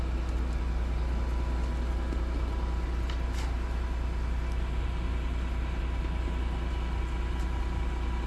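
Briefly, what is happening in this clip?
An engine idling steadily, a constant low drone, with a few short clicks.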